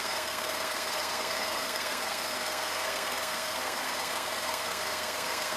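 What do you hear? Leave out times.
Steady mechanical hum with hiss and a few held tones, unchanging throughout.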